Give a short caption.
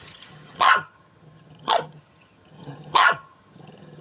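Pomeranian barking excitedly.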